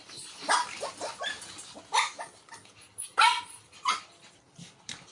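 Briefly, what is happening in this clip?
Dog barking and yipping in quick, irregular bursts, mixed with sharp clicks and knocks.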